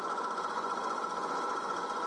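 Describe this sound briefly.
1938 Bridgeport M-head milling machine running steadily.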